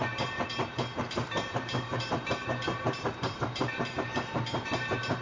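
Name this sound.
steam locomotive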